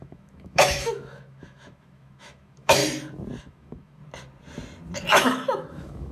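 A woman sneezing three times in a row, about two seconds apart, each sneeze sudden and loud and then trailing off.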